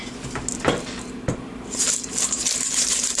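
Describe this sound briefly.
A saucepan of sauce is poured over crumb-coated cauliflower in a stainless steel bowl, with a few sharp knocks of metal on metal.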